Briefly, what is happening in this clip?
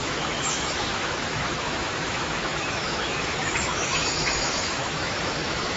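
Forest ambience.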